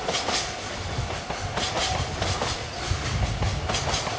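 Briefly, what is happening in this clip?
Diesel-hauled freight train passing.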